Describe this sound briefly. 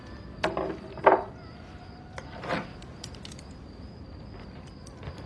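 A few knocks on a wooden door.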